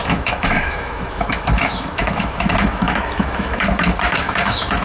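Steel gears and shafts of a BE4 manual gearbox clicking and clinking against each other as the two shaft assemblies are wiggled in the casing, catching on the reverse gear. The clicks come irregularly, sparse at first and quicker and louder in the last couple of seconds.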